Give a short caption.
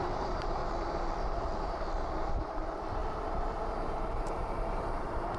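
Riding a Lectric e-bike: steady wind noise on the microphone and tyre rumble, with a steady hum running through it and a few faint ticks.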